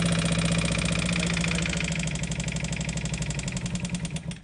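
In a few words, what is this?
motorcycle engine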